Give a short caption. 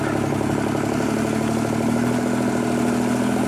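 Farm machine's engine running steadily at a constant speed, a dense, even chugging.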